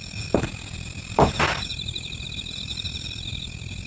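Crickets chirping steadily and faintly, with a few soft knocks, the loudest about a second in.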